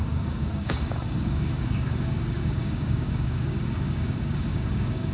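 A golf iron striking the ball once, a sharp click about half a second in, over a steady low background rumble.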